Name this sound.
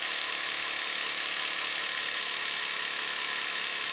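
air compressor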